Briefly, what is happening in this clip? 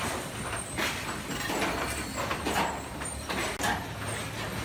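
Sawmill log-handling machinery running.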